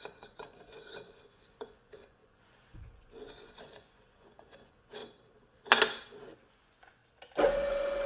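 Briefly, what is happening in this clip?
Metal clicks and clunks as a rusty steel plate is set and clamped in a drill-press machine vise.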